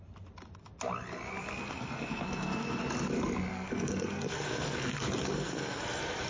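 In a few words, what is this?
hand mixer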